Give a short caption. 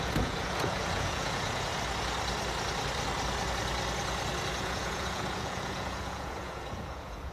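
Scania R440's 13-litre inline-six diesel idling steadily, heard from beside the cab.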